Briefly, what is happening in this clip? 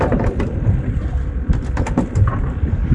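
Low wind rumble on the microphone, with a few sharp clicks and knocks scattered through it.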